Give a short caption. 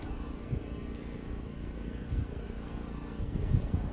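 A steady low engine drone, with a few light clicks and knocks as an aluminium folding chair is handled.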